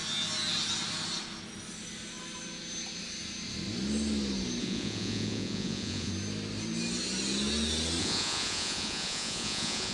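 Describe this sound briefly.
A motor runs steadily with a low hum.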